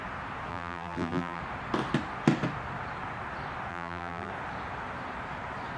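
A short run of about five light clicks and knocks from small tools and parts being handled, over a steady background hiss.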